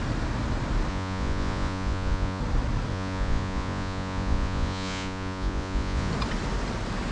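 Steady roar of wind buffeting the microphone, mixed with ocean surf churning against the foot of a sea cliff.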